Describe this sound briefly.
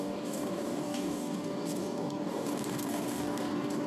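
Charcoal forge fired with forced air: the steady hum of the air blower runs throughout.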